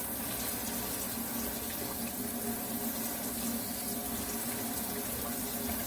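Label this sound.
water tap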